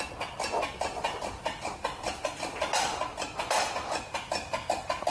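Hydraulic transmission jack being pumped up, its pump mechanism giving a quick, steady run of clicks, several a second, with a couple of louder knocks about two and a half and three and a half seconds in.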